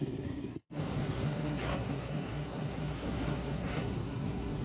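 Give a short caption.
Concrete pump engine running at a steady pitch.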